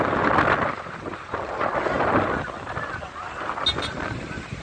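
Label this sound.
wind noise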